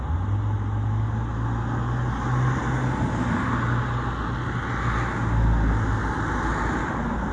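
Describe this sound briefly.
Motor vehicles going by on a road.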